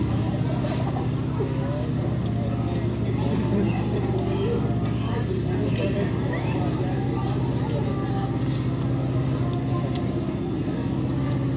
Cra., Bogotá, Colombia - Ambiente Iglesia San Tarcisio
In this ambience you can hear the northern part of Bogotá where you can see the traffic of one of the streets and the busiest race in the Cedritos neighborhood in front of the church.
Región Andina, Colombia, 12 May 2021